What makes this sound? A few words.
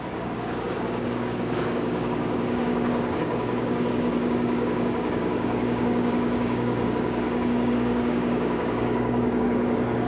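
machine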